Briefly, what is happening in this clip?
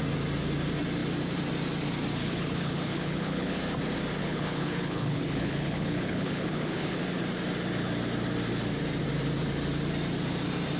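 Wood-Mizer LT35 band sawmill running steadily, its engine and band blade sawing through a fresh white pine log to cut an oval cookie slice.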